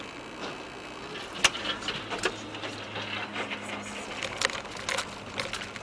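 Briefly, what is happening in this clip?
Car jolting over broken, potholed asphalt: a run of sharp, irregular knocks and clatters from the suspension and body, heard from inside the car over a steady engine and road hum.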